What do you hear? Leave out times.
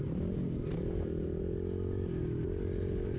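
Pit bike engine running on a ride, its pitch climbing and dropping back again and again as the throttle is opened and eased off.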